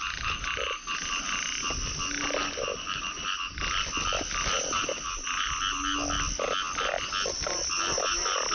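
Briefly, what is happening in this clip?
Breeding chorus of many frogs after heavy rain, balloon frogs among them.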